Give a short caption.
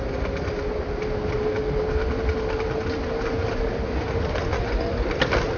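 Riding noise from a moving bicycle: wind on the microphone and tyres rolling on asphalt, with a thin steady whine that rises slightly in pitch.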